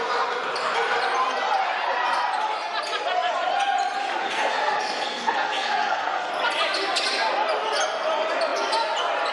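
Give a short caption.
Gym ambience at a basketball game: many spectators' voices talking and calling out at once in a large hall, with a basketball bouncing on the hardwood floor.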